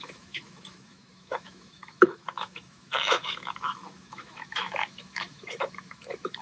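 Rubber dam and dental floss being worked between the tight contacts of a dentiform's teeth: irregular small clicks and snaps, the sharpest about two seconds in.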